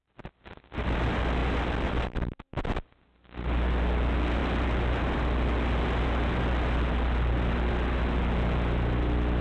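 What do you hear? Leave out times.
Loud, even hiss from an analog 5.8 GHz FPV video link's audio.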